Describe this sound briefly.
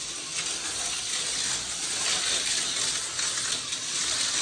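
TYCO HO-scale slot cars running on the track: a steady hissing whir that swells and fades a little as the cars go round, with an occasional click.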